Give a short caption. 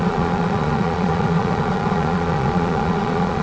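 A steady, unchanging hum made of several fixed tones over a constant hiss.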